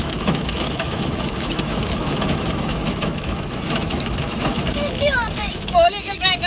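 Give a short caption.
Heavy rain and hail pelting a car's roof and windshield, heard from inside the car: a dense, steady patter with scattered sharper hits.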